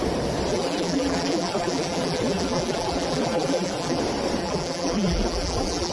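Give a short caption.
Steady rushing of flowing river water in flood.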